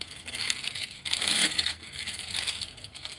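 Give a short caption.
Thin plastic film around a slice of melting cheese being peeled open and crinkled, in several soft rustling bursts.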